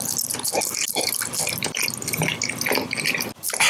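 Close-miked wet mouth sounds of a gumball being bitten and chewed: many small clicks and sticky smacks. A brief loud burst of noise comes near the end.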